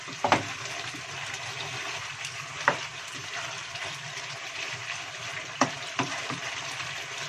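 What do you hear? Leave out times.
Spicy chicken feet sizzling in a frying pan as a wooden spatula stirs them through the thick, reducing sauce, kept moving so it doesn't burn. Several sharp knocks of the spatula against the pan cut through the steady frying hiss.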